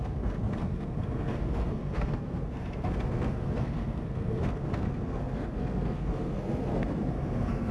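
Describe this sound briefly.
New York City subway train running on the track: a steady, loud rumble with a constant rattle and clicking of wheels over the rails.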